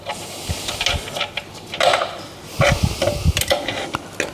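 Light metallic clicks and taps of a washer and nut being fitted by hand onto the reverse selector's pivot pin in the Sunbeam 1000HP's gearbox. There is one sharper click about two seconds in, then a quick run of small knocks.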